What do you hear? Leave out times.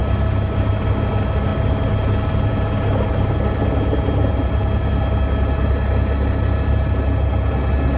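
Helicopter in flight heard from inside the cabin: a steady, loud low rumble with constant high whining tones over it.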